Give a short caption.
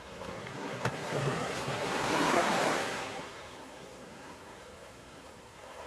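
Small waves breaking and washing up a sandy beach.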